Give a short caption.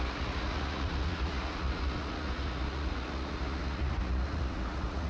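Outdoor background noise.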